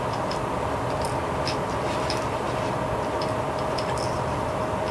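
Light, irregular small ticks and clicks from handling a plastic crankbait and brush while brushing on epoxy, with one sharper click near the end, over a faint steady hum.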